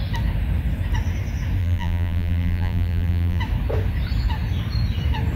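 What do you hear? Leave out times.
Small birds chirping and singing, many short scattered calls, over a steady low rumble.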